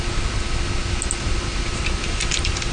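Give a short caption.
Computer keyboard typing in short runs of keystrokes, with a steady low hum underneath.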